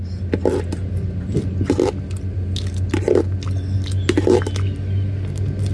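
Pot of thick mung bean porridge with barley and glutinous-rice flour balls bubbling and stirred with a ladle: soft irregular plops and knocks every second or so, over a steady low hum.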